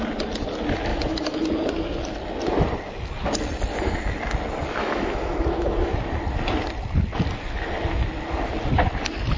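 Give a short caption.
Electric mountain bike rolling fast down a gravel and dirt trail: tyres crunching over the surface, the frame and chain rattling with frequent knocks over bumps, and wind on the microphone. A motor hum comes and goes under the rolling noise.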